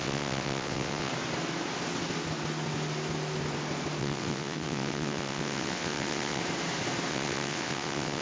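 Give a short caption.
Large upright band sawmill running steadily.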